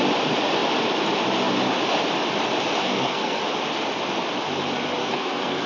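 Ocean surf breaking and surging among shoreline rocks: a steady rushing wash of water.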